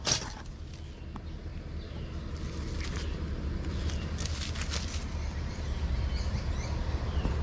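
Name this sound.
handling noise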